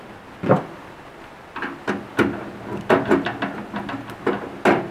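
A screwdriver driving a screw to fix a Wi-Fi card's metal bracket into a steel PC case's expansion slot: a string of small, irregular metallic clicks and taps, some with a short ring.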